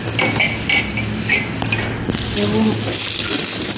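A few light clinks and knocks of goods handled on a store shelf. From about three seconds in, a plastic bag crinkles as a packaged set of plastic measuring scoops is picked up and handled.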